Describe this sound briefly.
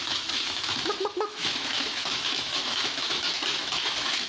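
Young ferrets at play, scrabbling around and into a corrugated plastic tube.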